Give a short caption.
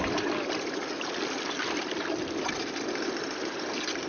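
Choppy sea water lapping and splashing against the side of a small boat, with many small, sharp splashes throughout.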